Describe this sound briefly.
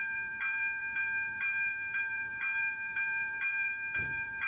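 AŽD ZV-02 electric level-crossing bell ringing loudly.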